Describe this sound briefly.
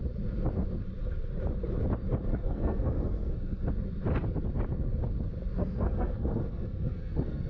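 Strong wind buffeting the microphone as a steady low rumble, with scattered irregular knocks.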